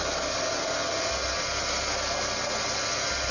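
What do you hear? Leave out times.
Proxxon PD 250/e mini lathe running and turning a silver steel shaft with a carbide insert tool, a steady machine whine with cutting noise.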